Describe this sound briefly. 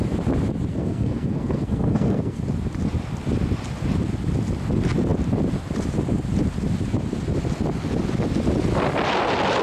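Strong wind buffeting the microphone.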